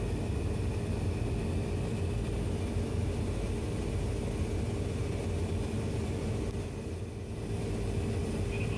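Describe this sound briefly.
Steady drone of a BAe ATP's two Pratt & Whitney Canada PW126 turboprop engines and propellers heard on the flight deck on final approach.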